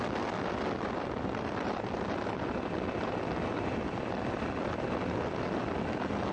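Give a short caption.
Steady rush of wind over the microphone of a motorcycle-mounted action camera riding at about 35 to 45 mph, with the motorcycle running underneath.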